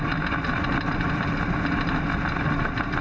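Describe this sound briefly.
Britt-chassis dirt-track modified race car's engine running hard at racing speed, heard from inside the cockpit: a loud, steady engine noise.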